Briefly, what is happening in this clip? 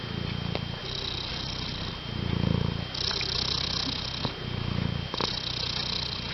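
Domestic cat purring steadily.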